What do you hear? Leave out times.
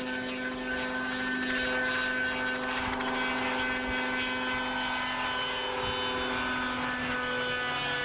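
Ikenga 530Z autogiro's Suzuki 95 hp water-cooled engine and tractor propeller running at takeoff power as the machine lifts off and climbs.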